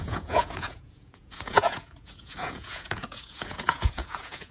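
Baseball cards being thumbed through by hand, the card stock sliding and flicking against the stack in faint, irregular rustles and clicks, with a short pause about a second in and a sharper click near the end.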